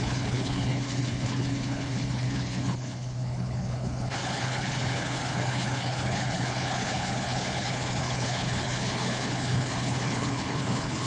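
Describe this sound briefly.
A John Deere tractor engine running steadily under load as it pulls a working round baler through windrowed hay.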